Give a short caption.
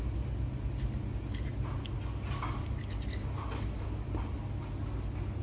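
Scattered small clicks and scrapes of a metal laptop hard-drive caddy and its mounting bracket being handled and fitted, over a steady low hum.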